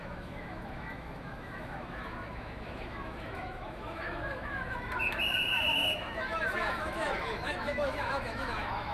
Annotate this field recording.
Packed with people on the roads to protest government, Walking through the site in protest, People cheering, Public participation in protests will all nearby streets are packed with people, The number of people participating in protests over fifty, Binaural recordings, Sony PCM D100 + Soundman OKM II